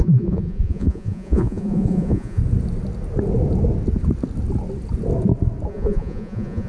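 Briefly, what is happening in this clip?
Underwater sound picked up by an action camera in its housing: a muffled low rumbling of moving water with gurgles and small clicks.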